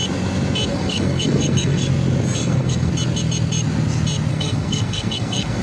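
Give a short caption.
Tractor engines running steadily as the convoy drives along, with a fast, even ticking over the engine note.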